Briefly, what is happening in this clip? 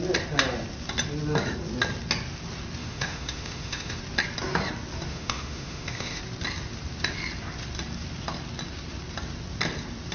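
Two metal spatulas scraping and clacking on a steel teppanyaki griddle, many quick irregular strikes, as fried rice sizzles steadily on the hot plate.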